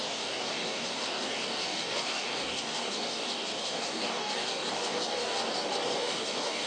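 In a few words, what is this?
insect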